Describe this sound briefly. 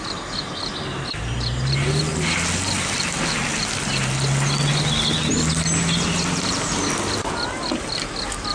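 Outdoor rural ambience: small birds chirp now and then over a faint, fast, regular ticking.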